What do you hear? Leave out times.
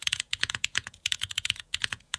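Fast, continuous typing on a custom mechanical keyboard with lubed Durock Sunflower switches, an FR4 plate and GMK Deepwell ABS keycaps: a dense, steady run of keystroke clacks.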